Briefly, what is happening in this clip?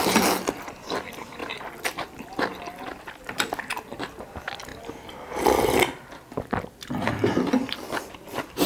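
Noodles of thukpa noodle soup slurped in three long, loud slurps spread through, with chewing and forks and spoons clicking against glass bowls between them.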